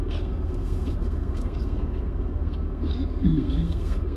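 Steady low rumble of a car's cabin while parked, with faint clicks of chewing and a brief low hummed sound a little past three seconds in.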